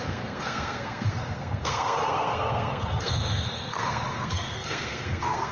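Pickleball paddles striking a plastic ball in a rally: a string of sharp pocks, one every half second to a second, echoing in a large hall.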